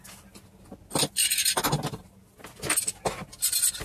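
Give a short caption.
Bench handling noises: wooden pieces knocking and rubbing together and a steel C-clamp being fitted over the glued-up chisel rack, as irregular clicks, knocks and rustles.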